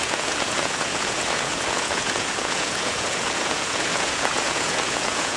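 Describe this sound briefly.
Heavy typhoon rain pouring down steadily: a dense, even hiss of drops hitting wet ground and standing water.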